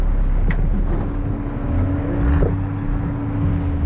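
Off-road 4x4 engine running, heard from inside the cabin of a Nissan Patrol Y60, with a steady low rumble and a hum, and a few light knocks.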